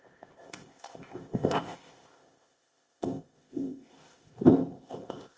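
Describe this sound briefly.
Cardboard and plastic toy packaging handled on a tabletop.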